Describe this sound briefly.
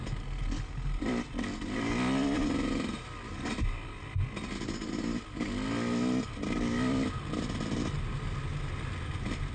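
Yamaha YZ250 two-stroke dirt bike engine revving up and dropping back again and again while being ridden, with a few sharp knocks over rough ground.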